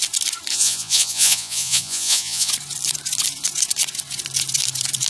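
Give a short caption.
Fast, dense crinkling and crackling of folded paper units being handled and pushed into a 3D modular origami swan, sped up.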